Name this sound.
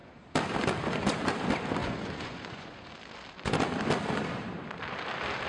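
fireworks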